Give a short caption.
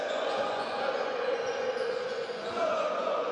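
Indoor basketball game sound.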